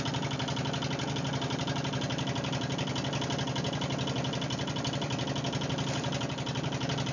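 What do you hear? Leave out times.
Fishing boat's engine running steadily at one constant speed.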